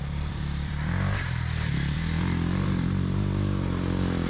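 Enduro motorcycle engine running, revs rising about a second in and then holding fairly steady under throttle.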